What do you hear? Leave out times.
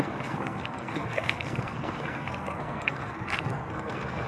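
Water slapping and splashing against an inflatable kayak, many small clicks of it, over the steady hum of highway traffic.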